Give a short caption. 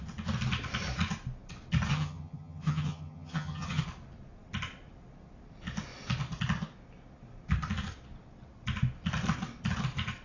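Computer keyboard typing in irregular short bursts of keystrokes with brief pauses between them, as figures are keyed into spreadsheet cells.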